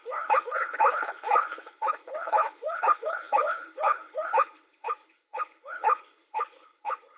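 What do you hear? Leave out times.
White-breasted waterhen calling.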